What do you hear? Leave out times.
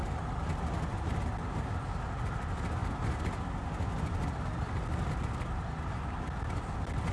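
Steady road and engine noise inside a moving car's cabin: a constant low rumble from the tyres and engine.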